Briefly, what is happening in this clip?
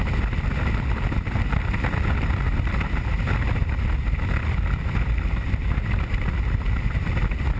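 Helicopter in flight heard from inside the cabin: a loud, steady drone of engine and rotor.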